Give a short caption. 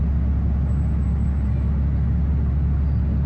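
BMC Condor bus engine with a blown exhaust, heard from inside the saloon while driving: a loud, steady low drone.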